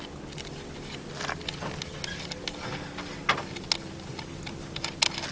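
Scattered small clicks and ticks as hands fit wire connectors onto a battery terminal, over a faint steady hum.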